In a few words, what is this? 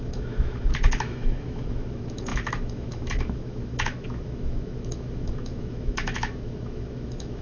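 keyboard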